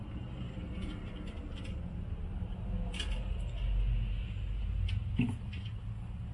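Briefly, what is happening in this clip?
Steady low hum of the wine cooler's compressor running, with a few light clicks and rustles of thin thermocouple wires being handled.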